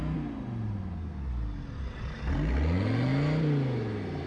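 Mercedes W123 300TD's OM617 five-cylinder turbo diesel, on a modified exhaust, revved twice. Each rev rises and falls in pitch; the first tails off about a second in, and the second, louder rev builds from about two and a half seconds in and drops back near the end.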